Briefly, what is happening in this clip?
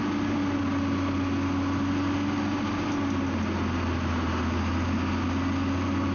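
Dongfeng Hoàng Huy three-axle dump truck's diesel engine idling.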